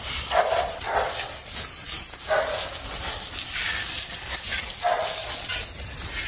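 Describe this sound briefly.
Steady hissing spray of water from a hose-fed water gun, splashing onto a motorcycle's wheel and bodywork, with short animal calls breaking in now and then.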